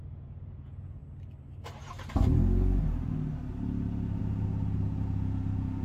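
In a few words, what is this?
truck exhaust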